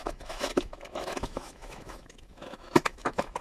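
Packing tape on a cardboard shipping box being slit with a small knife and torn open: irregular scratchy crackling and tearing, with one sharp crack a little over two and a half seconds in.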